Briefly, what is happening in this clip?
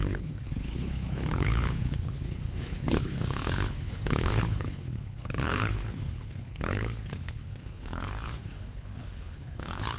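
Enduro motorcycle engines running and revving in repeated short bursts, with pitch rising and falling.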